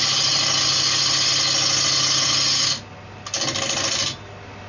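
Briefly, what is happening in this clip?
A gouge cutting a spinning striped walnut plate on a wood lathe: loud rasping passes of the tool against the wood, broken by short pauses. A quieter low steady hum comes before the first cut.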